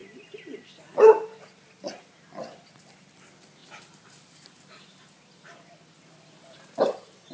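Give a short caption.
Dog barking in short single barks.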